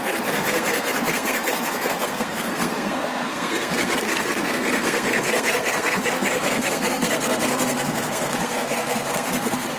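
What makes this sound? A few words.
pencil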